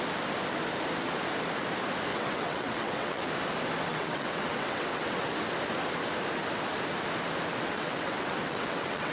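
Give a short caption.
Steady, unbroken rush of the Niagara River's white-water rapids, heard through a 1980s VHS camcorder's built-in microphone.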